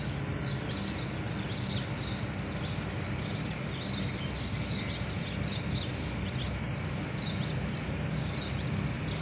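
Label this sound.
birds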